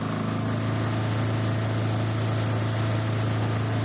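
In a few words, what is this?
shredder machine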